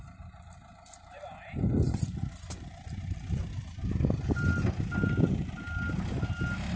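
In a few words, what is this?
backhoe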